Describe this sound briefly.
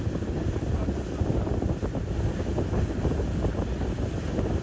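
Wind buffeting the microphone on a moving boat, over a steady rush of water, as a loud, gusty low rumble throughout.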